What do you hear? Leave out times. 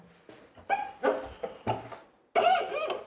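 A Denon DCD-1520AE CD player being switched off and turned around on a wooden shelf: a few short knocks.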